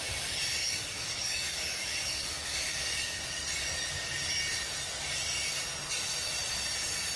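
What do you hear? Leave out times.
Freight train of tank cars rolling past at close range: a steady rumble of steel wheels on the rails with high-pitched squealing from the wheels throughout.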